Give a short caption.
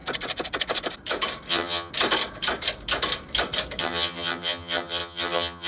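Hydraulic shop press's bottle jack being hand-pumped to press out an old control arm bushing.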